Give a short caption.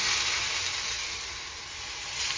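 Milk poured into a hot stainless-steel kadai over ghee-fried bread, sizzling and hissing as it hits the hot ghee.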